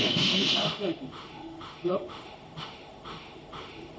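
A dropped barbell with bumper plates clattering and settling on the floor in the first second, then a man panting hard from exertion, about two breaths a second.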